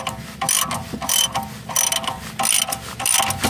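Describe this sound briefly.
Hand socket ratchet clicking as it is worked back and forth to unscrew the top nut of a front sway bar end link, with an open-end wrench holding the link stud. A few clicks come first.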